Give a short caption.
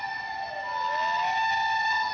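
Emergency vehicle sirens on a city street.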